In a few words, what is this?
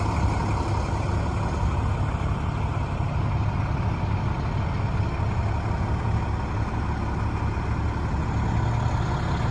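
diesel engine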